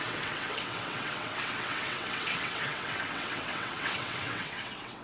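Kitchen tap running into a stainless steel sink in a steady stream, with hands working under it; the flow drops off about four and a half seconds in.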